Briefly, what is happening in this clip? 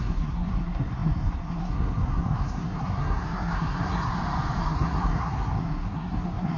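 Car driving on city streets.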